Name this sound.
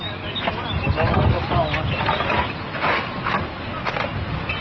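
hoe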